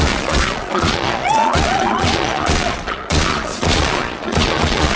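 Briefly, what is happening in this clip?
Rapid pistol gunfire.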